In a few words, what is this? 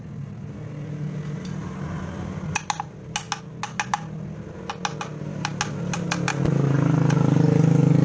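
motorcycle engine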